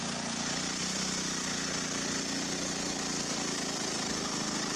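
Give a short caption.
Cub Cadet mower's small gas engine running steadily, its pitch wavering up and down a little as throttle or load changes.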